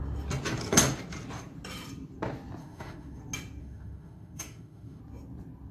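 Copper pipes and a steel ruler being handled and set down on a wooden workbench: a few sharp metallic clinks and knocks, the loudest about half a second in, then lighter taps.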